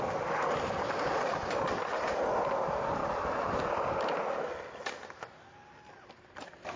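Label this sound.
skateboard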